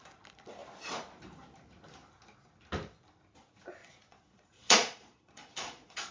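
Scattered handling noises close to the microphone: a few knocks and brushes, with a low thump about two and a half seconds in and the loudest knock about four and a half seconds in.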